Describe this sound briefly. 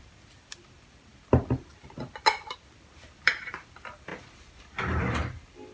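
A spoon clinking and tapping against kitchenware as shrimp paste is spooned in.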